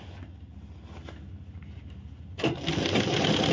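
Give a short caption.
Sewing machine stitching the seat seam of a pair of trousers in two runs.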